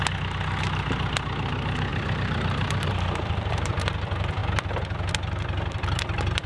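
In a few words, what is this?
tractor engine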